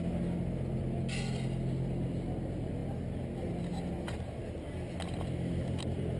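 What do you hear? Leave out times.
Steady low drone of a river passenger boat's engine.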